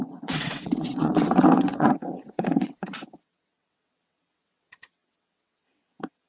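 Clatter of handling at a computer desk: dense knocking and clicking for about three and a half seconds, then two single clicks a little later.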